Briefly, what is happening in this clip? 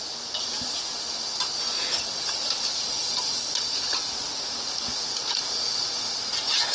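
Raw hamburger patties sizzling on a hot charcoal grill: a steady hiss with scattered sharp pops and clicks.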